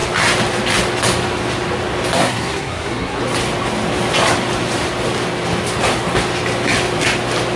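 Plastic and bubble wrap around a cardboard box rustling and crinkling as it is pulled and torn off by hand, in short irregular crackles, over a steady low hum.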